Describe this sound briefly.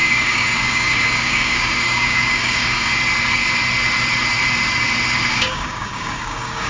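Household electric water pump running steadily, a motor hum with a high whine, over the hiss of water feeding into a front-load washing machine as it fills.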